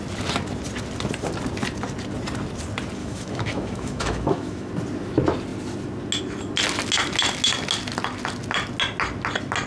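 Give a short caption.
Plastic zip-top freezer bag crinkling and rustling as mushrooms are pulled apart by hand and dropped in.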